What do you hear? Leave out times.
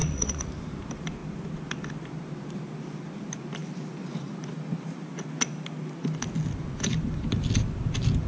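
Scattered small metallic clicks and scrapes as an M12 x 1.75 hand tap is worked in a freshly cut thread in a steel part.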